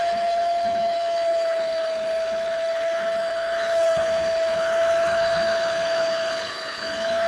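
Baseus A2 cordless handheld car vacuum running while its crevice nozzle is worked over carpet: a steady, high-pitched motor whine over a rush of air, really loud for so small a vacuum.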